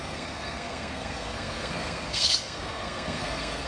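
FDNY fire engine's diesel running as it pulls out of the firehouse, with no siren, and a short hiss of air brakes about two and a half seconds in.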